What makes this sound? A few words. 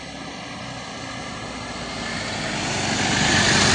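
truck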